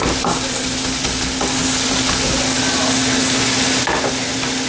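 Onion-tomato masala sizzling steadily in a kadai on a low flame, with the stirring spoon clicking against the pan a few times shortly after the start and once about four seconds in.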